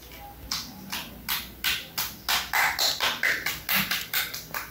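A hand stirring and smearing a wet slime mix of glue, shampoo, toothpaste and baking-soda water on a tile floor: a quick run of short strokes, about three a second, starting about a second in and loudest around the middle.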